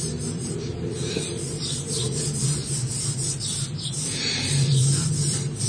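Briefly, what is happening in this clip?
Hands handling and rubbing the plastic-and-metal body of a dismantled HP 17A toner cartridge: soft irregular scraping and rubbing.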